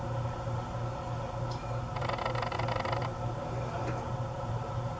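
Ballpark crowd background noise under a strong steady low hum, with a short burst of rattling, hissing noise about two seconds in.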